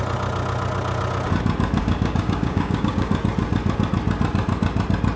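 Tractor engine running: a steady low hum at first, turning about one and a half seconds in to an even, fast chugging that carries on to the end.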